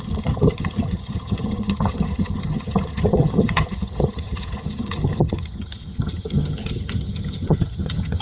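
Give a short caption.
Water noise picked up by an underwater camera.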